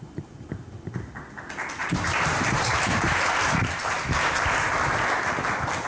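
An audience applauds, a few scattered claps at first and then full applause from about one and a half seconds in that slowly thins out toward the end. A few dull thumps can be heard within it.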